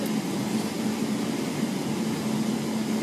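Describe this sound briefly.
Jet airliner cabin noise during taxi: the engines at idle give a steady, even hum.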